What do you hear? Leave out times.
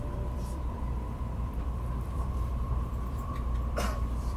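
Steady in-cabin running noise of a Tokaido Shinkansen train at speed.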